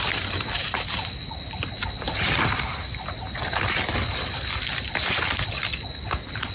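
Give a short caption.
Dry leaf litter rustling.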